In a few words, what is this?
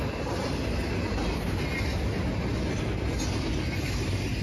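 freight train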